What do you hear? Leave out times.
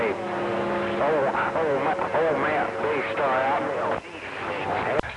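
A distant station's voice heard over a CB radio's receiver, indistinct.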